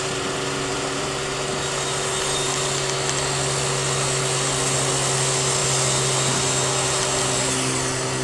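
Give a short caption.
Steady motor hum of a bee vacuum running, holding one pitch throughout.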